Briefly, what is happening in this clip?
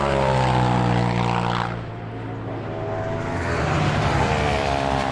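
Race-circuit sports cars passing at speed.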